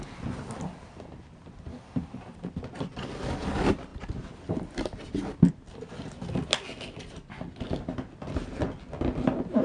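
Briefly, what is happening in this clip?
A cardboard retail box being handled and opened: flaps pulled, cardboard scraping and rustling, with many irregular knocks and thumps.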